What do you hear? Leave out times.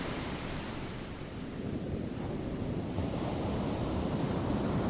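Ocean surf: waves breaking and washing in.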